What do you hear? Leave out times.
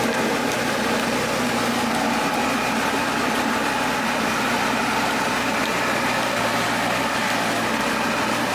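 A small engine running steadily, the motor of a cassava grating machine, with a few faint clicks over it.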